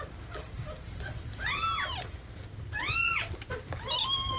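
A two-week-old kitten mewing three times, each cry high-pitched and rising then falling, while it is held and its infected eyes are wiped with a wet washcloth.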